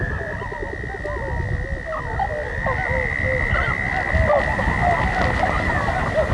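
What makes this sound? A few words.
frog chorus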